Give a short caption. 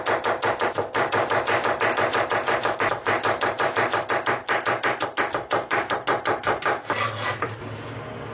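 Chinese cleaver slicing vegetables on a wooden cutting board: a fast, even run of knife strokes striking the board.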